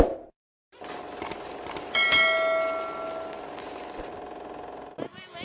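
A single metallic strike about one and a half seconds in, ringing on with several steady bell-like tones that fade over about a second and a half, over a steady background hiss. Voices come in near the end.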